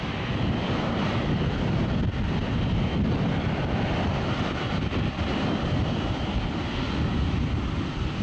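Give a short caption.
Jet airliner engines running, a dense steady rumble.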